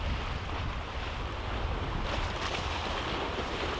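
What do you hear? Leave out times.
Wind buffeting the microphone with a steady rumble, over the continuous wash of surf breaking against jetty rocks.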